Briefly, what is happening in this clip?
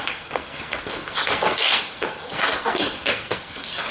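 Sticks clacking and striking during live stick sparring: irregular sharp knocks, some in quick clusters.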